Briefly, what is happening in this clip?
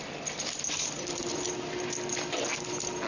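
Metal tags on a dog's collar jingling and clinking in irregular bursts as a small poodle jumps and tugs at a toy.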